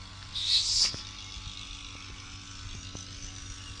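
A steady low motor hum, like an engine running, with a brief hiss about a second in.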